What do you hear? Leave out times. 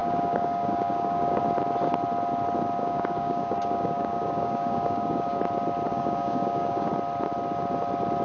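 Wooden Aeolian harp sounding in the wind: its strings hold several high overtones at once as a steady, eerie chord over the rush of the wind. The chord shifts slowly.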